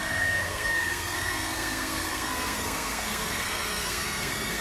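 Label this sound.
drone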